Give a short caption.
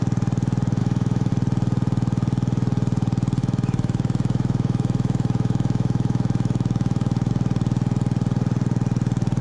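Homemade garden tractor's 6.5 hp single-cylinder engine running steadily and loudly under load as the tractor pushes wet snow with its front blade.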